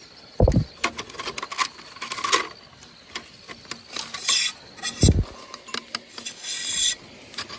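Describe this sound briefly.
Thin split-bamboo strips being woven by hand, rustling, scraping and clicking against each other, with a few sharper knocks.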